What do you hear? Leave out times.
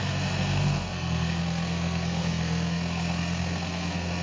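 Yanmar EF494T tractor's diesel engine running steadily as it pulls a rotary tiller through paddy mud.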